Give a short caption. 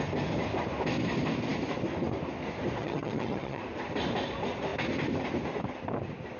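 Mumbai suburban local electric train running at speed, heard from aboard: a continuous rumble and rush of air, with the clickety-clack of the wheels over rail joints and points.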